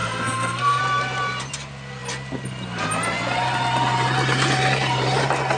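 Crawler bulldozer's diesel engine running steadily under load, with higher whining tones over it, strongest in the second half.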